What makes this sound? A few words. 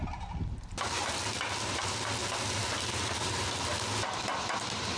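frying food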